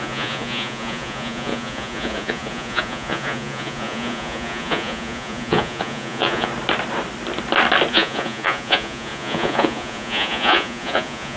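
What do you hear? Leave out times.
Cardboard model-kit box handled by hand.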